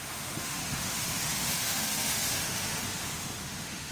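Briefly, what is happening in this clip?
Rough storm surf breaking and washing against a boulder seawall, with wind buffeting the microphone.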